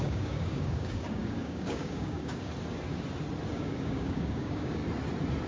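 Steady low rumble of sea surf, heard from inside a rocky sea cave, mixed with wind on the microphone, with a few faint clicks.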